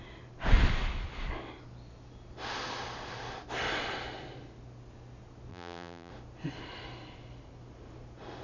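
A woman breathing hard through a core exercise: about five noisy breaths a second or two apart, the first, about half a second in, the loudest and sharpest.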